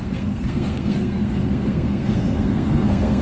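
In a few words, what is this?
train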